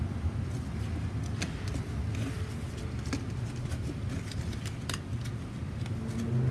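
Scattered light clicks and rustles of a cardboard hang tag on a leather cowboy boot being handled and cut off with scissors, over a low steady hum.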